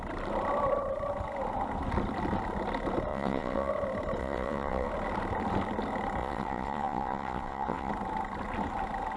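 Bicycle rolling down a loose gravel track, heard through a frame-mounted action camera's microphone: a steady rumble of tyres on gravel with wind noise and the rattle of the loaded bike.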